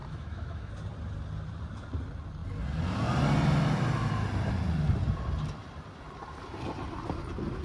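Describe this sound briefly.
Maruti Suzuki Gypsy engine revving as it climbs a rough gravel track.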